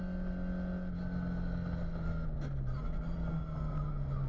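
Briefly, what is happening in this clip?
Mk2 Ford Escort RS2000 race car's four-cylinder engine heard from inside the cabin, running hard: the revs climb and drop sharply at upshifts, and fall more slowly as the car slows for corners.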